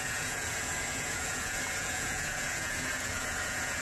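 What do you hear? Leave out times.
A steady, even hiss that holds at one level with no breaks.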